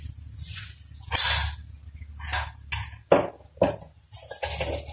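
Metal kitchen utensils clinking and knocking as neem leaves are pounded: one sharp clink, then four shorter ringing knocks, as of a pestle striking in a metal mortar.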